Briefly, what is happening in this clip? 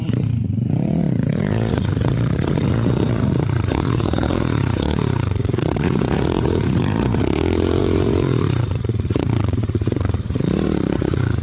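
Pit bike's single-cylinder engine running at low speed, its pitch rising and falling over and over as the throttle is worked.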